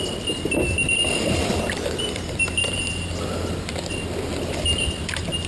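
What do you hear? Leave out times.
Kayak paddle working in the water, with scattered light knocks and drips against the hull. Behind it an insect chirp repeats throughout.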